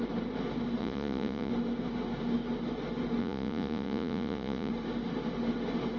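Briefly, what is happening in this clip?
Piper Super Cub's engine and slipstream heard from inside the cockpit as a steady drone during a steep descending spiral.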